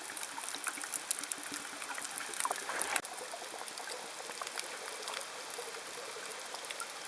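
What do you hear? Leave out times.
Underwater sound of the sea during a night snorkel: a steady fizzing, crackling hiss of water.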